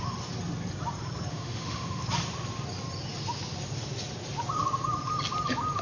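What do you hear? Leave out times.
Birds calling: a long string of short, repeated calls at much the same pitch.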